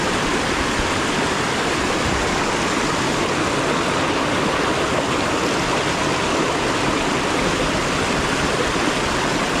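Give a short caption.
A small rocky creek rushing over riffles and little cascades, a steady loud rush of water.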